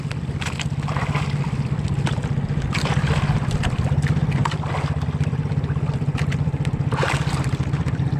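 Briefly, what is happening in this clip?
Engine of a motorized outrigger fishing boat running steadily with the boat under way.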